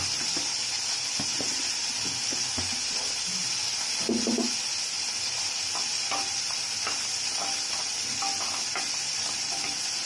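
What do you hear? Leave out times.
Oats and chopped vegetables sizzling in a stainless steel kadai while being stirred with a spatula.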